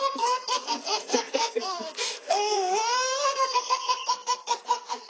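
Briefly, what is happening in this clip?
A long fit of hard, high-pitched laughter in a rapid ha-ha-ha rhythm.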